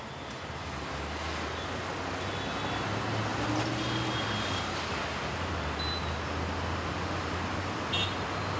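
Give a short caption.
Steady road traffic with a low engine rumble.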